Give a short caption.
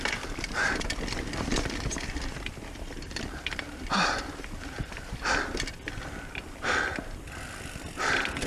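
Diamondback Mission 1 mountain bike descending a dirt trail at speed, heard from the handlebars: a steady rush of tyres on dirt with the bike rattling and knocking over bumps and roots.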